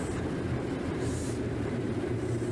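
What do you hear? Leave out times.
Diesel shunting locomotive's engine running steadily as it rolls slowly past at close range.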